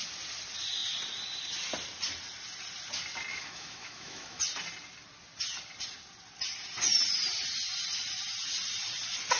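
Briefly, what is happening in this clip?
Small toilet paper wrapping machine running.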